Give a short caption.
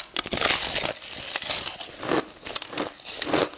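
Crushed ice being chewed and bitten.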